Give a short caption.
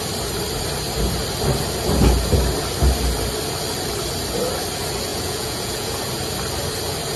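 Tap water running steadily from a faucet into a ceramic sink while wet clothing is rubbed and wrung by hand.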